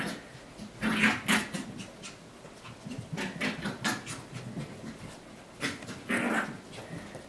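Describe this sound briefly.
Maltese puppy making short playful vocal noises in about five separate bursts while pushing and wrestling a ball.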